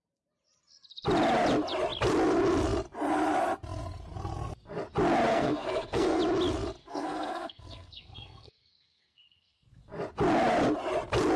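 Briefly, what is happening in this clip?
Loud animal roars in three runs of short growling pulses.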